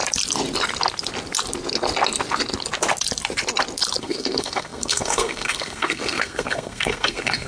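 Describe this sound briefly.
Close-miked eating: a crunchy bite into crispy fried food and chewing.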